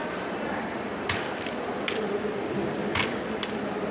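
Light hammer taps on a steel hole punch, driving it through a stencil into birch bark. There are five sharp taps at uneven intervals.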